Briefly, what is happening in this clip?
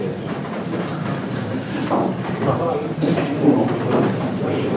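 Sharp clicks of billiard balls striking each other.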